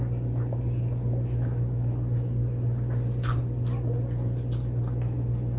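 Close-up eating sounds of a person chewing a mouthful of rice: scattered short wet mouth clicks and smacks, the sharpest a little under three and a half seconds in, over a steady low hum.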